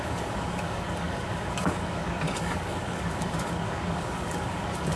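Wooden spatula stirring chunky chicken curry with potatoes and carrots in a metal pan, with a sharp knock against the pan about two seconds in and a few lighter clicks, over the curry simmering and a steady low hum.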